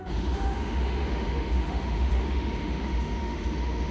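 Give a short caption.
Passenger train running at about 100 km/h, heard from inside the coach.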